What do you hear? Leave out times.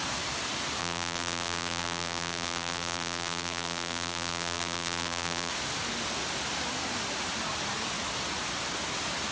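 Whitewater rapids and a low waterfall rushing over rock ledges: a steady, even rush of water with no change in level.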